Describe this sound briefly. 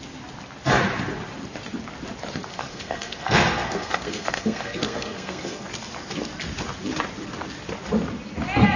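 A horse's hoofbeats on arena dirt as it lopes, a run of soft repeated thuds.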